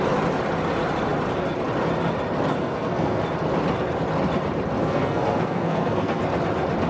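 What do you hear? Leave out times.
Tennessee Tornado steel roller coaster train rolling along its track.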